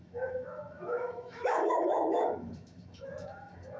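Dog barking: two shorter pitched barks in the first second or so, then one loud bark about a second long near the middle.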